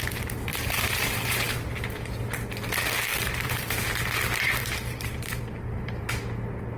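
Crinkly bouquet wrapping being handled, in irregular rustles and crackles over a steady low hum, with a louder rustle about three seconds in.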